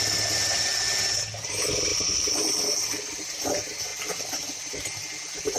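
Electric hand mixer running with its twin wire beaters whisking egg whites in a glass bowl, a steady motor whine with a few clicks. It is louder for about the first second and a half, then continues more quietly. The whites are being beaten to a stiff white foam.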